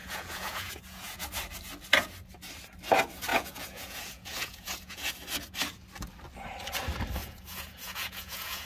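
A paintbrush scrubbing liquid rust treatment onto the rusty steel floor of a Ford Cortina Mk4's footwell, in irregular scratchy strokes. Two strokes stand out louder, about two and three seconds in.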